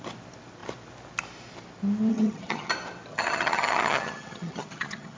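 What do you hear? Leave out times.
Spoons clinking and scraping against bowls during a meal: light scattered clicks.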